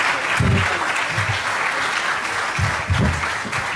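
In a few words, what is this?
applause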